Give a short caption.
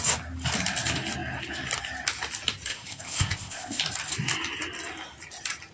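Sheet of paper rustling and crinkling as hands fold and crease it into an origami flapping bird, in many short, irregular crackles.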